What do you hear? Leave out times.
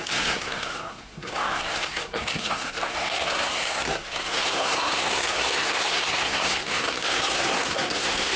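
Packing paper crumpling and rustling as it is handled and lifted out of a cardboard box.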